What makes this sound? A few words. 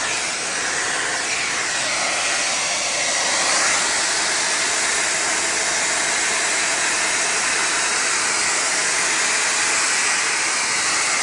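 hair dryer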